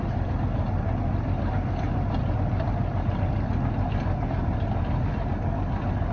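Engine of a tubewell boring rig running steadily, a low, even drone.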